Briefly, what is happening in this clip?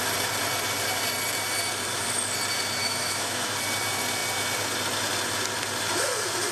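Bandsaw running steadily while its blade cuts a wooden knife-handle blank to shape.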